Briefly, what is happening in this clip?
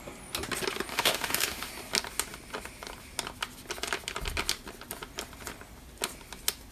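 A plastic bag of small screws crinkling, with the screws clinking inside, and light metal clicks as parts are handled.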